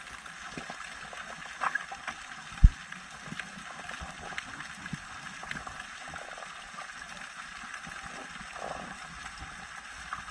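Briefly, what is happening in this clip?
Underwater ambience picked up by a camera.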